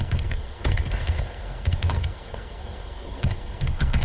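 A few scattered keystrokes on a computer keyboard, faint and unhurried.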